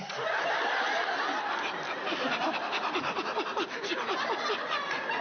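Studio audience bursts into laughter and clapping, a dense crowd noise full of hand claps. From about halfway, a run of short, chopped laughs repeats several times a second over it.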